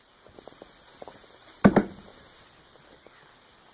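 A calico cat jumping down from a kitchen counter: a few light taps as it steps, then a loud double thump about two seconds in as it lands on a wooden floor.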